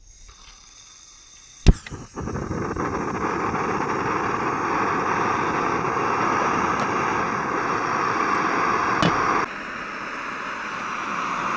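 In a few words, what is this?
camp stove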